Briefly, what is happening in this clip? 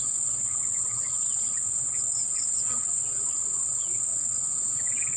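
A steady high-pitched insect drone, cricket- or cicada-like.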